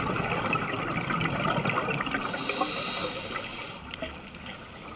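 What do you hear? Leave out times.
A scuba diver breathing underwater through a regulator.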